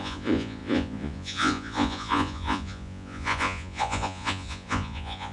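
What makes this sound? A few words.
ice chewing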